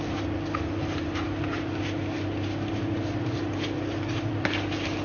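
Tarot cards being shuffled and handled: faint, scattered light card ticks and rubs, over a steady low hum.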